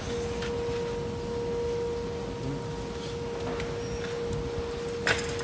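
A steady, pure whine held at one unchanging pitch, with a single sharp click about five seconds in.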